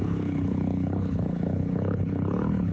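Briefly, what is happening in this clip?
Small single-cylinder motorcycle engine of a Honda CD70-type bike, held at steady revs through a long wheelie.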